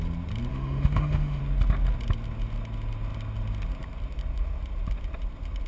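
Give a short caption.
Straight-piped Cummins inline-six turbo-diesel of a Dodge Ram 2500 running under way, heard from inside the cab.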